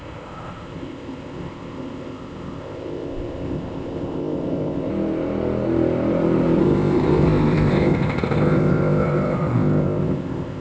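A motor vehicle driving past, its engine sound swelling to a peak about two-thirds of the way in and then fading away.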